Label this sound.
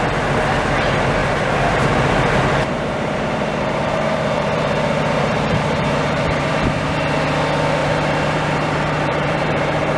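train engine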